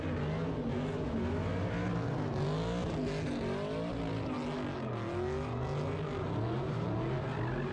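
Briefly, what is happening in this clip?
Sedans doing donuts: the engines rev up and down over and over while the rear tyres spin and skid on the pavement, squealing.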